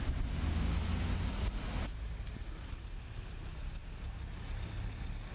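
Street traffic with a vehicle rumbling past, fading about two seconds in; from then a steady high-pitched whine holds.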